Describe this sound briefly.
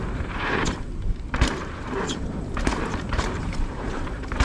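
Santa Cruz Megatower mountain bike riding a dirt trail.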